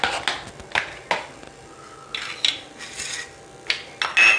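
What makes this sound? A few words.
dishes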